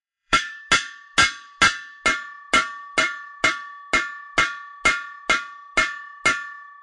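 Hammer striking metal: after about a second of silence, a steady run of fourteen sharp clanging blows, about two a second. Each blow leaves a high metallic ring that carries on and fades after the last one.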